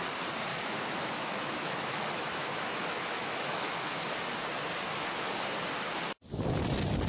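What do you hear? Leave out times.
Fast floodwater rushing and churning down a street in a steady, loud torrent.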